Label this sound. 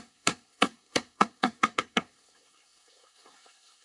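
hammer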